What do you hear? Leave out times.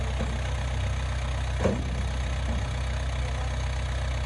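Komatsu D21P small crawler bulldozer's diesel engine running steadily while it pushes sand.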